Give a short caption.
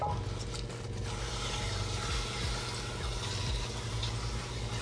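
A flat granite stone being rubbed back and forth across the WD-40-wetted, freshly machined deck of a Toyota 7M cylinder head, a continuous wet, gritty scraping as it laps the machining burrs off the surface.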